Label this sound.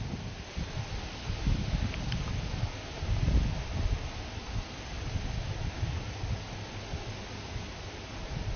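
golf shot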